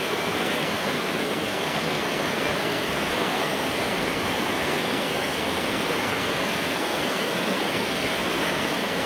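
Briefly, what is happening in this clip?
Water rushing and churning steadily through a large metal culvert pipe, pouring past the broken-up beaver dam, heard from inside the pipe.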